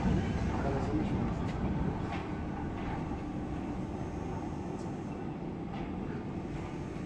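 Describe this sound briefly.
Suspended H-Bahn SkyTrain car running along its overhead box guideway, heard from inside the car: a steady rolling and drive noise from its rubber-tyred bogies and electric motors.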